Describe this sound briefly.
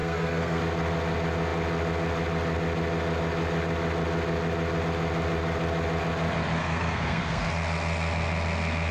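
Miniplane paramotor's Top 80 single-cylinder two-stroke engine and propeller running steadily under power in flight, its pitch holding even.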